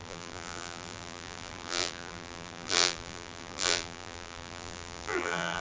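A man's breathing: three short, sharp breaths through the nose about a second apart, followed near the end by a longer pitched sound.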